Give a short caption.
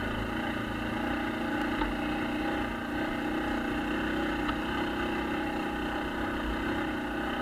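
1996 Yamaha Kodiak ATV's single-cylinder four-stroke engine running as the machine is ridden along.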